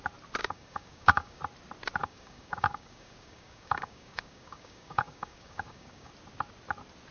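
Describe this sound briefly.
Footsteps on a wooden plank boardwalk: irregular knocks and clicks, some in quick clusters.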